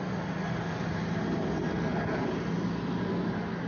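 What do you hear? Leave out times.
Distant jet airliner engine noise across the airfield, a steady rushing sound.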